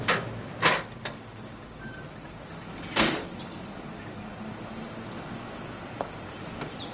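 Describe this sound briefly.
A car engine running and passing on a street.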